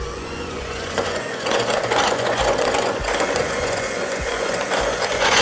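KitchenAid 7-speed hand mixer running, its beaters creaming softened cream cheese in a glass bowl: a steady motor whine under the churning, getting louder about one and a half seconds in and again near the end.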